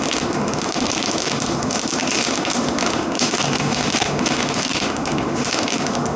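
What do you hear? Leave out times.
Thin clear plastic sleeve crinkling as a silicone drinking straw is handled and slid out of it.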